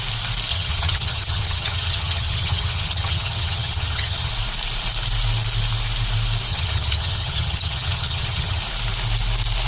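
Sliced red onions frying in hot oil in a metal wok: a steady sizzle with frequent small crackles and pops. A faint low hum runs underneath.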